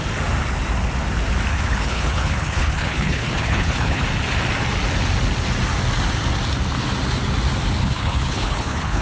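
Steady low rumble of a car driving slowly, with a rushing hiss of water spray from tall fountain jets alongside.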